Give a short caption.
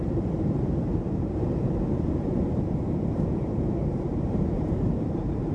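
Steady cabin noise inside a Boeing 737-500 in flight, heard from a window seat over the wing: the CFM56-3 turbofan engines and rushing airflow make an even, unchanging low roar.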